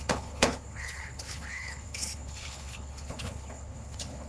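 Two sharp clicks of cutlery against plates in the first second, then a bird calling twice with short calls, over a steady low hum.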